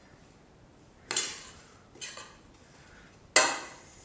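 Stainless steel bowl knocking and clanking as candy balls are rolled around in it through coconut shavings: a few sharp metallic knocks that ring briefly, the loudest about three seconds in.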